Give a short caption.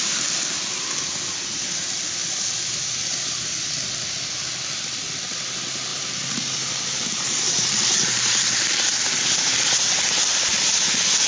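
N-gauge model Romancecars (Odakyu 30000 EXE and 50000 VSE) running on sectional track, giving a steady high hiss of small metal wheels on the rails.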